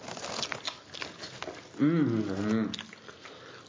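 Close-miked eating sounds of people biting and chewing fried chicken: wet clicks, smacks and crackles. About two seconds in, a voice makes a short sound of wavering pitch that lasts about a second.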